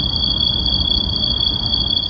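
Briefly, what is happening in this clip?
A steady chorus of insects trilling at two high pitches at once.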